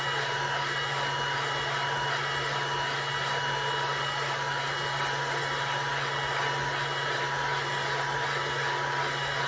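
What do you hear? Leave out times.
xTool D1 Pro diode laser engraver running an engraving job: a steady whir of fans and motors with a constant hum, unchanging throughout.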